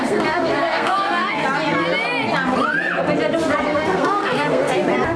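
Chatter of many overlapping voices, small children and adults, in a crowded room.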